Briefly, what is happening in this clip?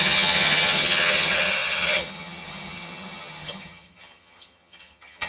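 Excalibur scroll saw running with a steady reciprocating hum as its blade cuts thin hardwood.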